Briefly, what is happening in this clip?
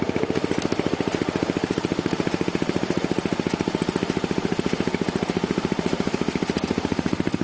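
Small engine of a ride-on scale-model locomotive running steadily as the train rolls along the track, an even, rapidly pulsing note that holds level throughout.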